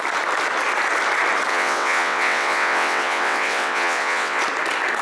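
Audience applauding: many hands clapping in a dense, steady patter that begins to die away near the end.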